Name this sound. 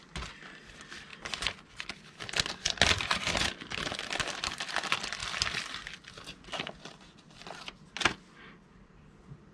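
plastic bag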